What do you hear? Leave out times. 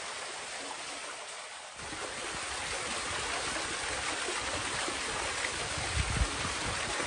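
Steady rush of water from a mountain waterfall and its stream.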